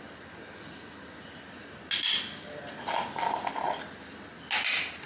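A sharp knock, then the plastic screw cap of a peanut butter jar twisted off with a short run of clicks and rattles, then a second sharp knock about a second later as the cap is set down on the counter.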